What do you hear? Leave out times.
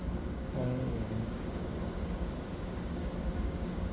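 Steady low rumble and hum of a Taiwan Railway EMU900 electric multiple unit at an underground station platform.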